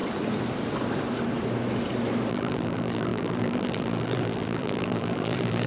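Steady wind and water noise with a low steady hum underneath, and a few faint clicks.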